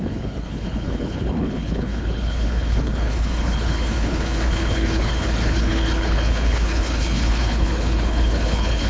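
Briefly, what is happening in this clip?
V/Line N class diesel-electric locomotive departing under power past the platform, its engine running loud and deep.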